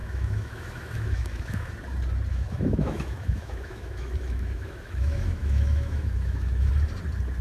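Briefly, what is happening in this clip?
A vehicle making a rough river crossing: a steady low rumble with irregular knocks and bumps, and wind on the microphone.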